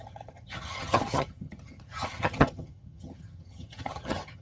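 Pages of a thick photobook being turned by hand: paper rustling and sliding over in about three short bursts.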